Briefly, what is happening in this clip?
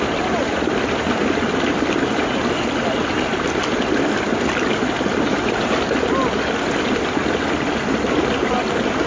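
Shallow stream trickling and babbling over rocks, a steady low-level water sound.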